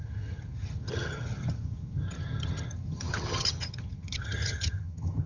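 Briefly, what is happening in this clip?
Keys jangling as a key is worked into the lock of a motorhome's entry door, after a run of soft footsteps.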